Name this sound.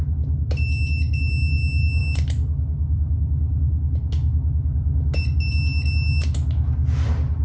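multimeter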